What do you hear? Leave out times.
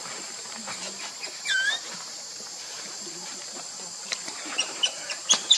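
Steady high-pitched drone of an insect chorus.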